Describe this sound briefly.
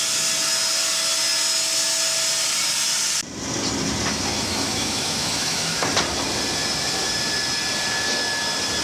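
Sawmill machinery running: a steady, loud mechanical noise with a strong hiss from the saws and log conveyors.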